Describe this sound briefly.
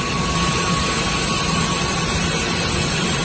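CNC machining center running with a billet aluminium triple tree in its vise: a steady rushing hiss, a constant high whine and a low hum.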